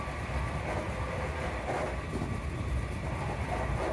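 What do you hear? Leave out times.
Steady running noise inside a moving ScotRail passenger train carriage: the rumble of wheels on the track with a faint steady whine.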